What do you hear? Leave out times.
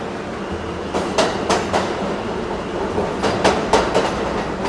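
Bangladesh Railway intercity passenger coaches rolling along the track, with a steady low rumble and the wheels clacking over rail joints in quick, irregular runs.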